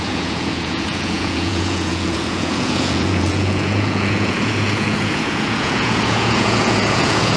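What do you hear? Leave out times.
Wet city street traffic.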